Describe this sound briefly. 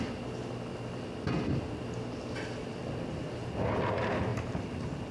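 Several sharp knocks and clacks of screen-printing gear being handled.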